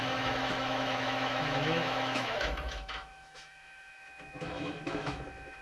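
Small metal lathe running with a parting tool cutting through a brass pad, a steady motor hum and cutting noise. The cut finishes and the motor is switched off about two seconds in, and the noise drops away. A few light clicks and knocks follow.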